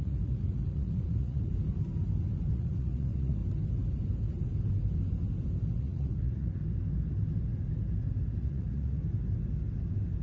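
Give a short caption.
Steady low rumble of jet engine and airflow noise inside an airliner cabin in flight.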